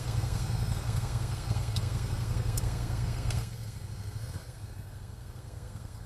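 Motorcycle engine idling steadily in street traffic; about three seconds in it drops away to quieter, even city traffic noise.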